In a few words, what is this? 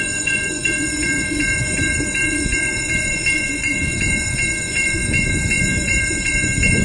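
crossing bell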